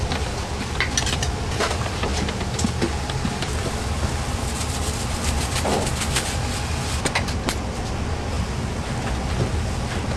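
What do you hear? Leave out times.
Minced meat being kneaded and squeezed by a plastic-gloved hand in a metal bowl, with irregular wet squelches and clicks. A steady low machine rumble runs underneath and is the loudest sound.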